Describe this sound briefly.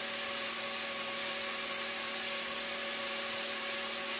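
CNC stone router spindle turning a diamond polishing wheel along a stone countertop edge under water spray: a steady hiss over a machine hum of several fixed tones.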